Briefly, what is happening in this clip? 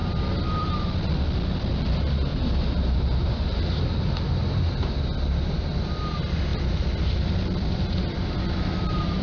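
Cabin noise of a Hino RK8 R260 city bus under way: steady diesel engine and road rumble, with short high squeaks now and then.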